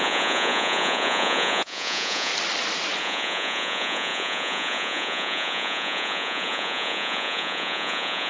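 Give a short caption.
Shallow mountain river rushing over rock ledges and a small cascade, a loud steady rush of water.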